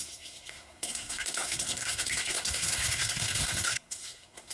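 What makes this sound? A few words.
whisk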